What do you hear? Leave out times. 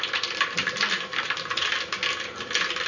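Whole spices crackling and sizzling in hot oil in an aluminium pot.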